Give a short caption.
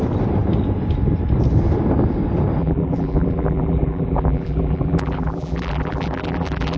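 Wind buffeting the microphone on a sailing yacht's deck.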